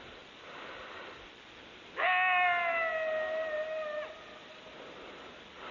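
A loud, drawn-out call about two seconds in, pitched and slightly falling, lasting about two seconds before it stops.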